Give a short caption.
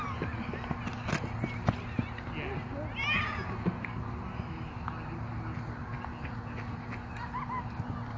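Distant voices calling out now and then across an open field over a steady low hum, with a few sharp knocks.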